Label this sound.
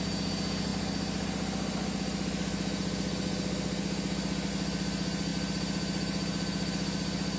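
washing machine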